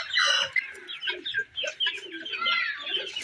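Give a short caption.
Young chickens peeping and clucking in a steady run of short, quick calls.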